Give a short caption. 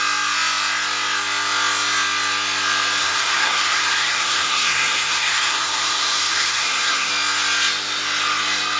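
Circular saw bench (table saw) running with a steady motor hum while its blade rips a block of cherry wood into blanks. The hiss of the cut changes in brightness as the wood is fed through. The sound starts sharply and stops abruptly.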